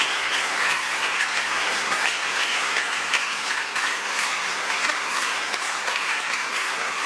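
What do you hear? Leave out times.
Audience applauding.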